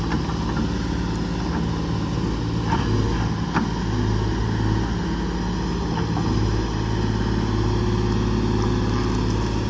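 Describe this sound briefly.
Case 125B tracked excavator's diesel engine running steadily, its pitch and load swelling and easing as the boom and bucket work stumps and debris, with a few faint knocks.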